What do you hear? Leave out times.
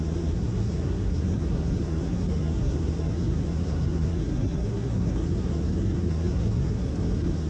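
Helicopter in flight heard from inside the cabin: a loud, steady, unchanging drone of engine and rotor with a low hum underneath.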